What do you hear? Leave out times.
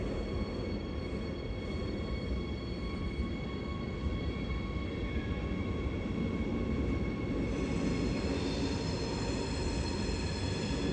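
Train wheels squealing on the rails, several high steady tones that come and go over a low rumble of rolling stock.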